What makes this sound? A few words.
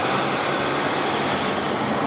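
car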